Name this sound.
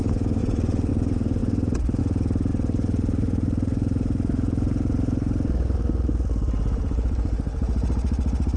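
motorcycle engine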